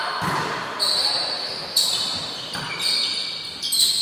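Volleyball rally in an echoing sports hall: the ball is struck several times, each hit a sharp slap that rings on in the hall, with players' voices calling and high squeaks in between.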